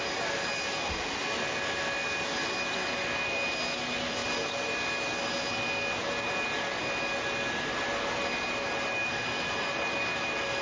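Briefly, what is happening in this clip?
Leaf blower running steadily at one constant pitch with a fixed whine, blowing rainwater off wet asphalt.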